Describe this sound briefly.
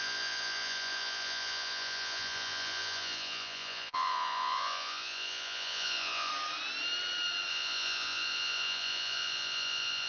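Corded electric drill boring into a wooden knife handle.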